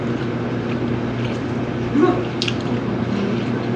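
Wet chewing and mouth clicks from eating skewered mini sausages, close to the microphone, over a steady low room hum. A short low murmur comes about two seconds in.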